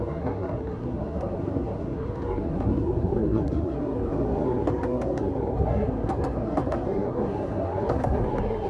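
Miniature ride-on park train running along its track, heard from aboard: a steady rumble with a few sharp clicks in the second half.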